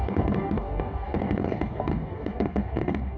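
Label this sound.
fireworks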